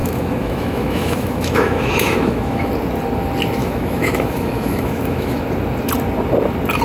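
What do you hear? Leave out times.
A man chewing a mouthful of hamburger on soft bread close to the microphone: faint, with small wet mouth clicks scattered through.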